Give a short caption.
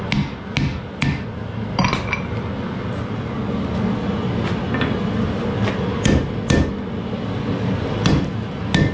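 Hand hammer striking red-hot wrought iron on an anvil in runs of several quick blows with short pauses between them. Some blows leave a brief ring from the anvil, and a steady rush continues underneath.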